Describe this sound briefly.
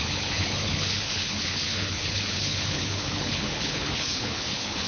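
Automatic powder-coating booth in operation.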